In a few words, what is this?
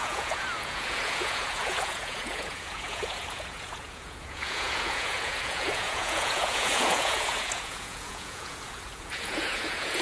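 ocean waves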